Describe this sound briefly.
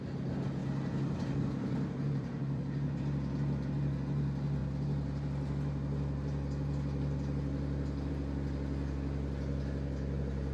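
Cummins N14 diesel engine of a heavy truck running steadily, heard from the cab.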